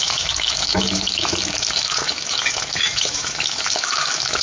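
Pieces of green plantain frying in hot oil in a pot, crackling steadily, while a fork turns them. A couple of sharper clicks of the fork against the pot come about a second in and again about three seconds in.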